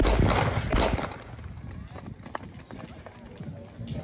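Starting pistol fired for a sprint start: a sharp bang, then a second shot under a second later. Quieter outdoor background follows.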